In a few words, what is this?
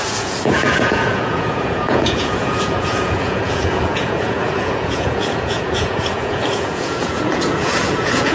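knock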